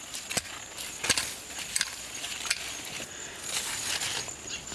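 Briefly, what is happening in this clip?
Weeding by hand in dry garden soil: a small hoe chopping and scraping the earth in irregular short strikes, with weeds being pulled, over a steady high-pitched insect trill.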